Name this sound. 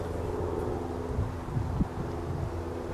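crossbow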